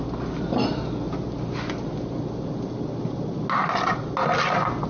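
Kitchen utensils scraping and clinking against a metal pan while scooping stuffed-pepper filling: a couple of light clinks early on, then two rough scrapes near the end.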